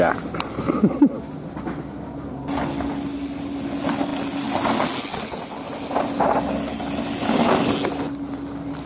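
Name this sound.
mountain bike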